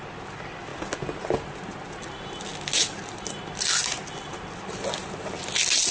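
Clear plastic shrink-wrap being torn and pulled off a cardboard box by hand, in a few short crinkling rips; the loudest comes near the end.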